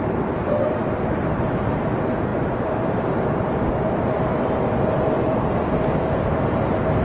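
Jet noise from an approaching EVA Air Boeing 777 twin-jet on final approach: a steady rumble with a whine in it that grows stronger about two and a half seconds in.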